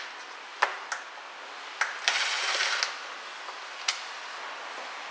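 Cordless driver with a Torx socket spinning briefly on a transmission sump-pan bolt, in one short burst near the middle, between several sharp metallic clicks and clinks of the tool and bolts.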